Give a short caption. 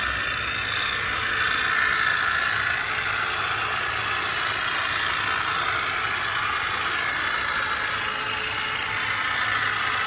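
Corded electric hedge trimmer running continuously, its motor and reciprocating blades buzzing as it cuts through a creeping fig hedge, the pitch wavering slightly under load.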